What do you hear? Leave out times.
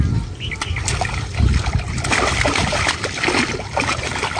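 Hands splashing and squelching in shallow muddy water and thick mud, in irregular splashes and slops.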